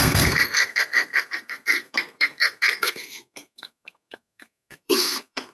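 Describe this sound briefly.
Rapid run of percussive knocks and taps.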